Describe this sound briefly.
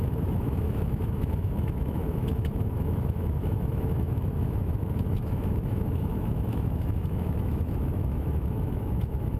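Steady low rumble of wind buffeting and rolling noise on a camera travelling along a paved trail, with no breaks or sudden sounds.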